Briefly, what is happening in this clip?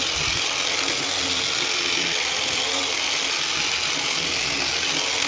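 Corded power sander with a round sanding disc running against a wooden board: a steady abrasive whir whose motor pitch wavers as the disc is pressed on and moved.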